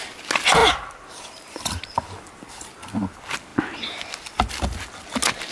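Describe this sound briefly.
Axe chopping into a standing tree stump.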